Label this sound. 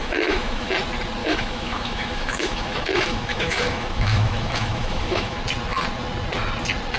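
cutlery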